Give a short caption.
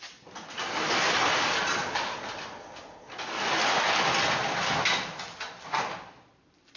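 Sectional garage door pushed up by hand, sliding noisily along its metal tracks in two long pushes.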